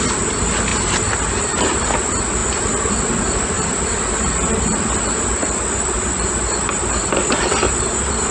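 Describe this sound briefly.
Honeybees humming faintly around an open hive, under a steady, evenly pulsed high chirping of insects. A few sharp knocks come from the wooden frames and boxes being handled.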